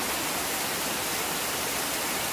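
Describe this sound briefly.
Heavy rain falling steadily on pond water and concrete, a dense even hiss. A single brief low thump comes late on.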